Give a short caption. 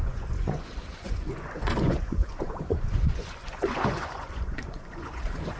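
Wind rumbling on the microphone over small waves lapping against a boat hull, with a few scattered knocks.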